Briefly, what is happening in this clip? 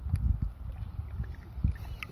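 Shallow seawater lapping and sloshing.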